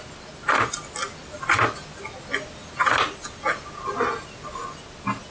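Small kitchen knife cutting peeled raw potatoes into pieces on a plastic cutting board: about half a dozen sharp, irregularly spaced knocks of the blade through the potato onto the board.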